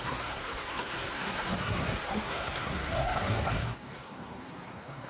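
Shallow rocky stream running and trickling, louder for about four seconds and then dropping suddenly to a quieter steady flow.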